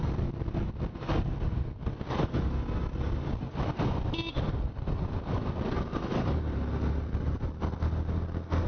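Yamaha FZ-V3 motorcycle's single-cylinder engine running on the move, with wind noise on the mic and road traffic around it. Two short horn toots sound, one right at the start and one about four and a half seconds in.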